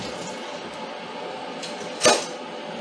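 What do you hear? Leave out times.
Washing-up at a stainless steel kitchen sink: water running and splashing in the basin.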